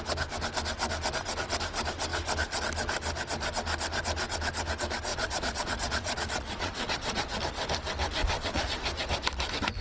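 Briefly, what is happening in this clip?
A folding hand saw cutting through a fallen log with fast back-and-forth strokes.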